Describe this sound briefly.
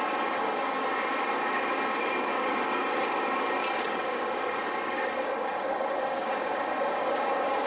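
Radial arm drill running as a large twist drill bores through a metal block: a steady, even gear-and-motor whine from the drill head.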